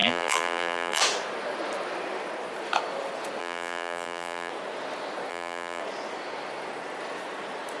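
Sharp clicks of a tablet's magnetic kickstand cover and keyboard case being fitted and handled: a small click, then a loud snap about half a second in, and a weaker click a couple of seconds later, over faint room hiss.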